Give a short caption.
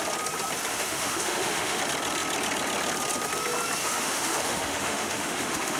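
Pezzolato PTH 1200/1000 drum wood chipper running at work off a 500 hp Claas Xerion 5000 tractor, chipping logs fed in by a crane grab. The loud, steady din of drum and tractor carries a faint high whine that wavers in pitch.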